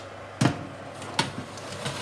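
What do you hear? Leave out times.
Kitchen clatter of a metal baking tray going into an oven and the oven door being handled: a few sharp knocks.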